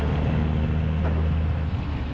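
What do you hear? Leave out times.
Semi truck's diesel engine pulling a fully loaded flatbed trailer away from a stop, working up through the gears.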